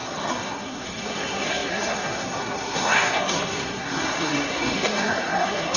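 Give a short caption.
Indistinct voices murmuring and echoing in a large hall.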